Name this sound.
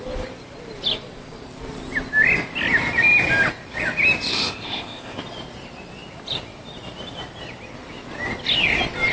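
bird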